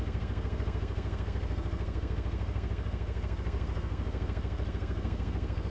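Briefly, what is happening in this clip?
Narrowboat engine running steadily under way, a loud, even, rapid low pulse.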